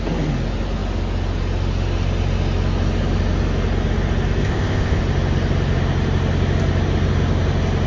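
Diesel semi truck engine idling: a steady, low, even drone.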